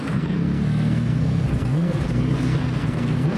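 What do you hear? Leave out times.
Rally car engines driven hard, the pitch climbing through each gear and dropping at each change and under braking, as a Hyundai rally car passes.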